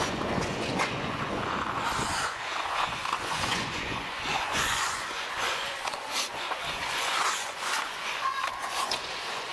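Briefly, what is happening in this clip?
Ice hockey skate blades scraping and carving on the ice, heard close up from a skating player, with sharp clicks of the stick handling the puck.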